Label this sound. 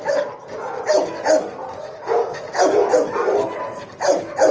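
dog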